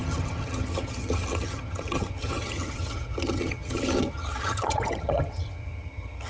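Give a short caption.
Diecast toy car rolled back and forth through wet paint on paper.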